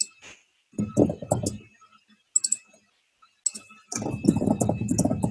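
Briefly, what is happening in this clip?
Computer mouse clicks and typing on a keyboard: a few scattered clicks.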